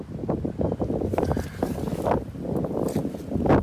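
Wind buffeting the camera microphone, an uneven low rumble that grows stronger near the end.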